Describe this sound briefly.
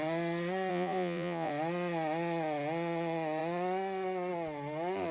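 Stihl MS500i fuel-injected chainsaw with a 32-inch bar and full-house chain, run at high revs cutting rounds off a big fir log.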